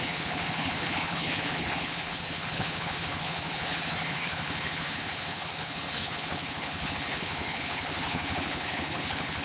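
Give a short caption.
Band sawmill running steadily, its blade cutting lengthwise through a red-timber log.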